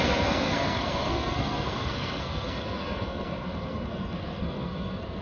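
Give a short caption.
Airbus BelugaXL's twin Rolls-Royce Trent 700 turbofans on landing approach.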